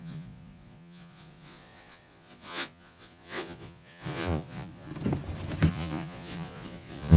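Handling noise of nylon snowshoe binding straps and a boot being worked into them: scattered rustling, scraping and light knocks, mostly in the second half, with a louder thump near the end.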